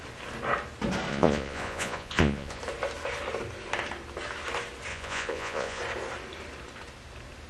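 Indoor household handling noise: a series of knocks and clatters, the two loudest about one and a half and two and a half seconds in.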